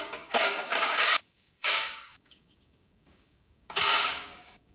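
Metal mesh insert and wire double-layer tray being fitted into the Philips Airfryer XXL's basket: a rattling clatter in the first second and a half, then two sharp metal clanks, each ringing briefly, about two seconds apart.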